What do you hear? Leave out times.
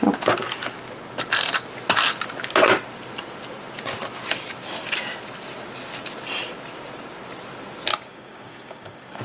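Paper-crafting handling sounds: cardstock pieces rustling and tapping on a cutting mat, with short irregular clicks and the brief ratchety run of a tape runner laying adhesive.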